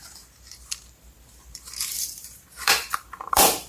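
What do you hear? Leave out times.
Small plastic compacts and containers being handled: several sharp plastic clicks of catches and lids snapping, with scattered rustling and scraping in between.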